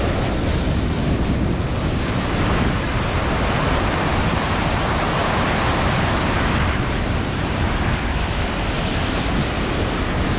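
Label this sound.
ocean surf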